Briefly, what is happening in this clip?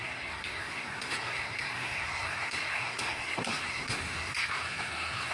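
Chicken pieces sizzling in a pan while a spatula stirs and turns them, with irregular scrapes and knocks of the spatula against the pan over a steady frying hiss.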